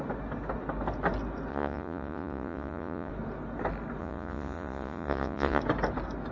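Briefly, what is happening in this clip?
Bobcat E42 mini excavator's diesel engine running steadily as the bucket and thumb work through brush.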